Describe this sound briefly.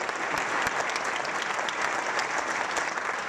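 Audience applauding, with a few sharp claps close by standing out from the crowd.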